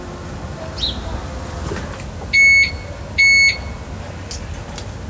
Sound effects > Objects / House appliances
Car Lock Key Door Open And Close (Opel Mokka) (2024) (Disarm) (Alarm) [Beep 2 Times)
Recorded with an iPad Pro 2021, And made With Audacity. Car Lock Key Door Open And Close with Alarm Using Opel Mokka
alarm, automobile, car, carkey, cars, close, door, drive, engine, field-recording, lock, motor, opel, opelmokka, sensor, start, vehicle